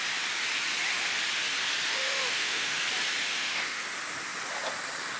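Water jets of a large fountain spraying and splashing down into a pond, a steady hiss that gets a little quieter about three and a half seconds in.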